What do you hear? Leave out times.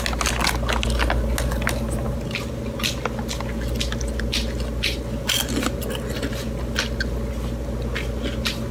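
Close-up chewing and crunching of a crunchy packaged snack.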